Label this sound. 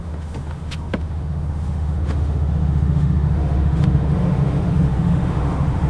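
car door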